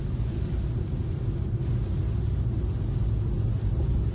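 Steady rumble and hiss heard inside a moving car's cabin: heavy rain beating on the roof and windscreen, mixed with tyre noise on the flooded road.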